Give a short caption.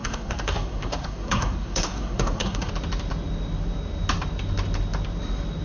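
Computer keyboard being typed on: faint, irregular keystrokes.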